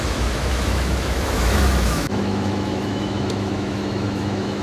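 Street traffic noise with a low rumble, then about two seconds in it cuts to a shop interior with a steady low electrical hum.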